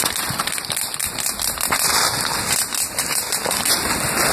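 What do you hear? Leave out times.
Dry leaf litter crackling and rustling in quick, irregular clicks, in two spells with a short break between them.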